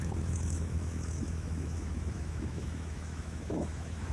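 Quad bike (ATV) engine running as it drives away across sand, a steady low drone that fades slowly.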